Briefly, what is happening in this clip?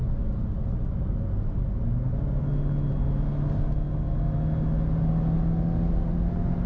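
Citroën DS4's 1.6-litre turbo petrol engine under hard acceleration, heard from inside the car over steady road and tyre rumble.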